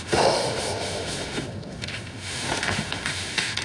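A hardcover picture book's page being turned: a soft paper rubbing and rustle starting about a third of a second in, then a few light ticks of the page and hand against the book later on.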